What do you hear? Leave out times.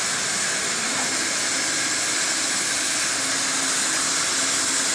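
CNC gantry cutting torch cutting through steel plate: a loud, steady hiss with a faint low hum under it.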